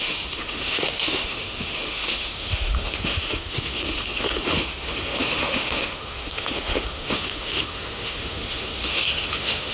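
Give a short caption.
Irregular rustling and crackling of dry leaf litter and brush being stepped on and handled.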